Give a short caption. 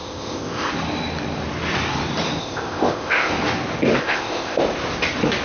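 Scattered soft knocks and handling noise.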